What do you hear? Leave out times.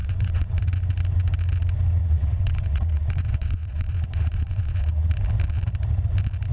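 Polaris 570 ATV engine running steadily while the quad rides along a gravel trail, heard from a camera mounted on the machine: a loud, constant low rumble with many small ticks and rattles from gravel and the chassis.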